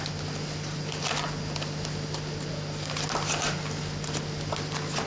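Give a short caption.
Cards being flipped through in a small plastic card index box: faint papery rustles and light clicks, scattered in small clusters.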